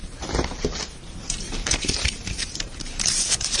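Handling of a trading card and a clear plastic card holder as the card is fitted into it: faint scattered clicks and rustling, with one sharper click just under two seconds in.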